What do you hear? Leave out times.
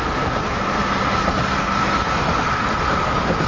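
Steady road noise from inside a moving car's cabin: tyres and engine running at highway speed.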